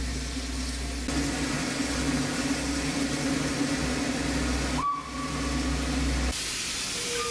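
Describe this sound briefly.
Narrow-gauge steam locomotive standing and hissing steam steadily over a low rumble.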